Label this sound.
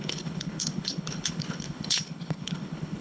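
shotgun trigger assembly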